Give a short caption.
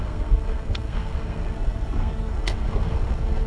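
Wind buffeting a windshield-covered microphone.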